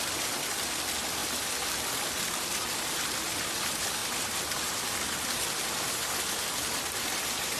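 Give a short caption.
Decorative fountain's frothy water jet falling back into its shallow pool: a steady, even splashing hiss.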